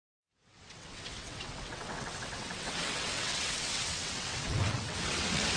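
A steady rushing noise fades in about half a second in, with a low thump about four and a half seconds in.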